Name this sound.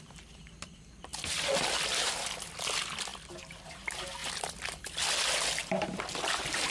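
pouring water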